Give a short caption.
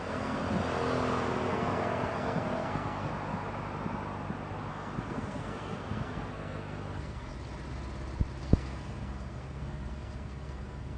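Car driving noise heard from inside the car: the engine runs steadily under tyre and road rumble.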